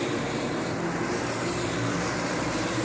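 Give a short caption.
A field of modified race cars running laps on a short oval, their engines a loud, steady drone as cars pass by.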